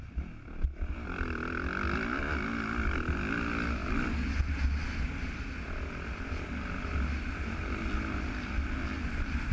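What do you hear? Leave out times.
Yamaha motocross bike's engine under race throttle, heard from a camera mounted on the bike, its revs rising and falling again and again through the track's corners and jumps.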